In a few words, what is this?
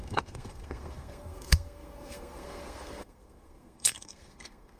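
watch parts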